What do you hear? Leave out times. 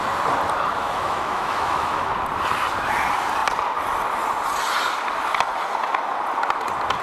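Ice hockey play heard up close: skate blades scraping and gliding on the ice, with scattered clacks of sticks and puck.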